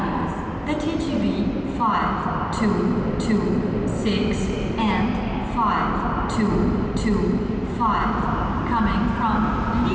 Large train station hall atmostphere, almost unmanned.Traffic noise from above. SNCF announcements and arrival of TGV on platform.
Ambiance de gare vide. Bruit de trafic, venant de dessus. Annonces SNCF et arrivée du TGV sur le quai.